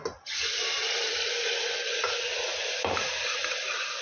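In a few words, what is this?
frying food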